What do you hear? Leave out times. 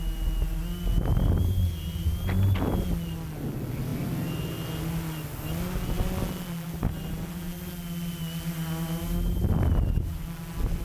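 ArduCopter multirotor's electric motors and propellers buzzing in flight, heard from a camera on the frame. The pitch wavers up and down as the motor speeds change. Several loud rushes of wind noise hit the microphone.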